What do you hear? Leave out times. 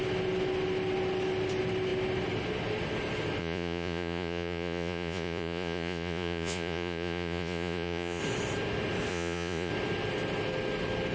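Dockside cargo crane machinery running with a steady mechanical drone and a hum.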